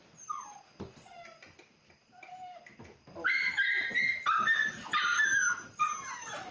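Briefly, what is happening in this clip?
A litter of 8-week-old Belgian Malinois puppies yipping and whining.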